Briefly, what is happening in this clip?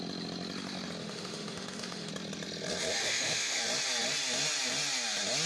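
Echo CS-590 two-stroke chainsaw with a 24-inch bar idling steadily.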